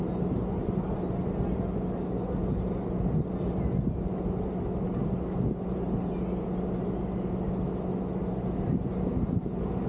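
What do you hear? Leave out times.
Car driving at a steady pace: continuous road and engine rumble with a constant low hum running under it.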